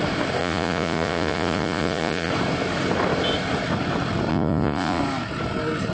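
Motorcycle engine running at steady road speed, heard from the rider's seat, under a constant rush of wind and road noise.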